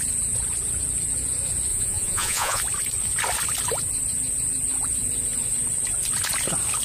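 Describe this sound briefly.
Irregular soft splashes and sloshes of shallow muddy water as fish are grabbed by hand, over a steady high-pitched hiss.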